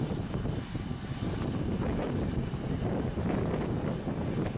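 Strong wind buffeting the microphone: a choppy, fluttering low rumble, with a thin steady high-pitched whine above it.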